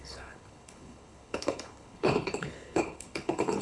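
Makeup products being handled on a table: a run of sharp clicks and clinks of hard compacts, cases and brushes being picked up and set down, starting about one and a half seconds in, the loudest about two seconds in.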